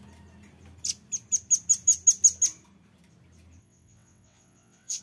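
Velvet-fronted nuthatch calling: a fast run of about nine sharp, high chips, about six a second, starting about a second in, then two more short chips near the end.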